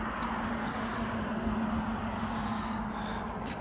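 Steady outdoor background noise: an even hum with one faint, steady low tone and no sudden sounds, typical of vehicle traffic around an open lot.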